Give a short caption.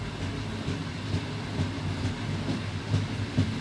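Passenger train running over jointed track, heard from its rear: a steady low running rumble with the wheels clicking over rail joints.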